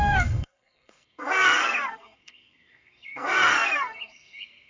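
A held, high pitched note cuts off about half a second in. Then come two drawn-out animal calls, about two seconds apart, each falling in pitch. Faint high chirping follows near the end.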